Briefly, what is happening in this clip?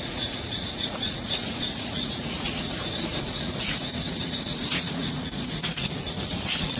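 Crickets chirping in a steady, rapidly pulsing high trill.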